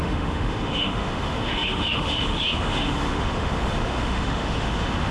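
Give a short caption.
Steady rumble of city traffic.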